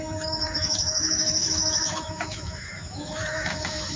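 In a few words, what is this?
animal trill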